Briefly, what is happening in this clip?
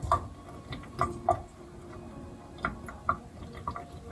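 Silicone spatula scraping and tapping against a stainless steel saucepan and mesh strainer as ricotta curds and whey are poured out: an irregular run of light clicks and small metallic taps, with wet dripping.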